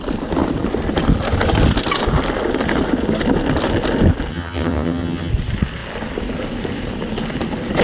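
Mountain bike descending a rough trail: the tyres rumble and the bike rattles with many small knocks, with wind buffeting the microphone.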